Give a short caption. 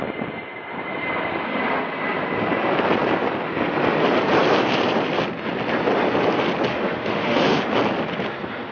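Boeing 737 twin jet engines at climb power as the airliner passes close overhead after takeoff.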